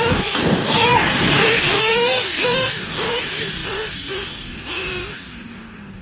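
Traxxas Revo 3.3 nitro RC truck's small two-stroke nitro engine revving up and down in quick bursts under throttle. It is loud for the first five seconds, then fades as the truck runs off.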